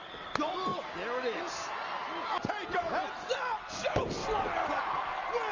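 Heavy thuds of wrestlers' bodies slamming onto a wrestling ring's canvas: single hits about half a second and two and a half seconds in, and the heaviest, deepest impact about four seconds in. Shouting voices run throughout.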